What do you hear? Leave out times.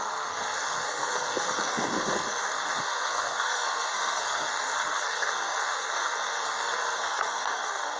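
Steady soft outdoor hiss.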